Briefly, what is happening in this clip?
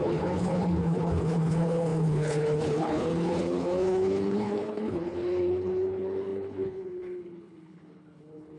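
Ferrari 488 Evo race car's twin-turbo V8 driven hard uphill, its engine note rising and falling as it shifts and brakes for bends.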